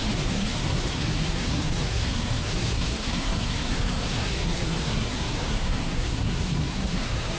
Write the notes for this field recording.
(description in English below), In de binnentuin van een woonblok staat een grote populier. De boom maakt een hard ritselend geluid. Een van de bewoonsters van dit blok vindt dit geluid prachtig en rustgevend. De populier is een natuurlijk geluid en maakt de stilte tastbaar. There's a large poplar tree in the courtyard of this residential block. The tree makes a strong rustling sound. An inmate of this building experiences this sound as beautiful and relaxing. The poplar is a natural sound and makes the silence palpable.